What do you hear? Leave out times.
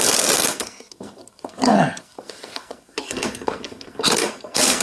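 Cordless impact wrench hammering in repeated bursts on a strut's top shaft nut.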